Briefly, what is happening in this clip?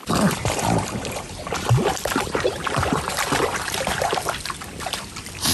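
Jaguar cubs and a small dog play-fighting: short, irregular animal sounds and scuffles that come thick and fast through most of the stretch.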